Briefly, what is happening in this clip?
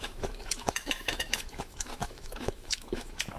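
Close-up eating sounds of two people.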